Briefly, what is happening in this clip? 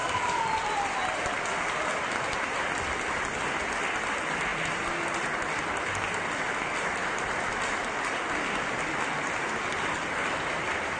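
Audience applauding steadily, with a few voices calling out over it.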